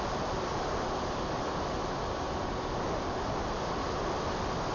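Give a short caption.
Electric motor and pusher propeller of a Multiplex FunJet Ultra RC model plane whining steadily in flight, heard from its onboard camera under heavy wind rush.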